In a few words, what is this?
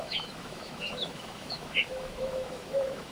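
pigeon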